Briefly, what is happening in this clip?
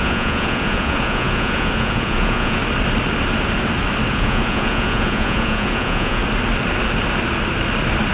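Offshore racing catamaran running at high speed: a steady drone of the engines under a loud, even rush of wind and spray.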